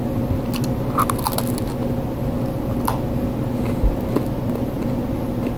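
Crunchy microwave-cooked bacon being chewed. There are a few sharp crunches between one and two seconds in and a louder one around three seconds, then softer chewing.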